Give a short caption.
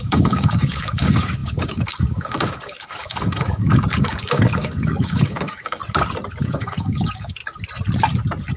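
Water sloshing and splashing in a boat's flooded fish hold as hands grip and move a live fish under the surface, in uneven surges with a few small knocks.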